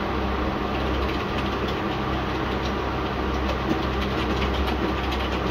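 Steady low background hum with a few faint ticks.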